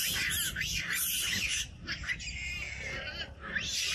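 Long-tailed macaques screaming during a squabble: a run of shrill, high squeals and squawks in bursts, with a short lull about two seconds in.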